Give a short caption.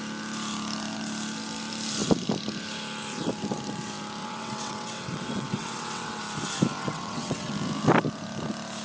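An engine running at a steady speed, with scattered knocks.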